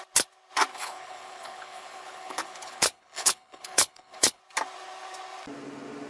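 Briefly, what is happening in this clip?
Pallet-wood slats being fitted onto a wooden frame.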